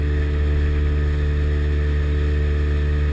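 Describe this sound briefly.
Sea Ray Sea Rayder jet boat's two-stroke engine running under way at a steady, unchanging speed, a constant low drone.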